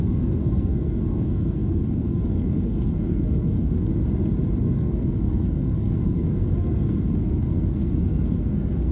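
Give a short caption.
Cabin noise of a Boeing 737 MAX 8 with CFM LEAP-1B engines, heard from a seat over the wing while the jet rolls on the ground: a steady, loud rumble.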